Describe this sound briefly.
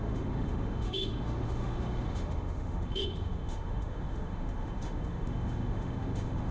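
Motorcycle riding at road speed: steady engine and wind noise.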